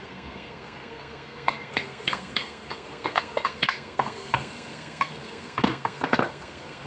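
Chopped garlic sizzling in melted butter in a stainless steel pan, with a steady hiss, while it is tipped in from a plastic bowl and stirred with a wooden spoon that clicks and scrapes against the pan many times from about one and a half seconds in.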